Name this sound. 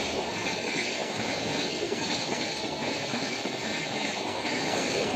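train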